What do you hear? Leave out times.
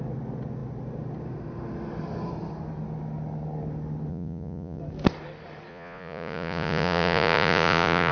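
A car driving past close by.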